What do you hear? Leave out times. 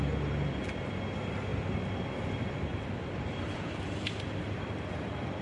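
City street traffic.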